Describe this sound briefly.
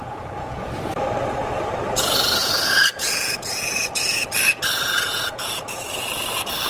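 Electric wood lathe running with a steady hum while a turning tool cuts a spinning redwood vase blank: a rough scraping hiss that comes and goes as the tool bites.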